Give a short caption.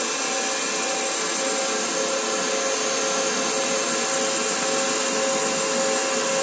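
Steady machine hum and whine of a large SNK BFR-3500 CNC horizontal boring mill running, over a hiss, with a higher tone that pulses on and off.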